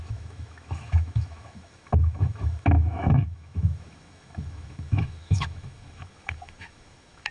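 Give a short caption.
Whitewater rushing around a canoe running a rapid, with repeated low thumps.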